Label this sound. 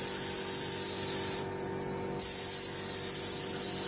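spray gun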